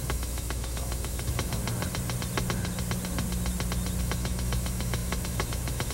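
Rapid, irregular clicking, several clicks a second, over a steady low hum, from the soundtrack of an experimental short film.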